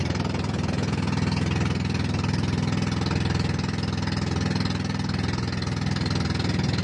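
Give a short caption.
Motorized outrigger boat's engine running steadily while the boat is under way.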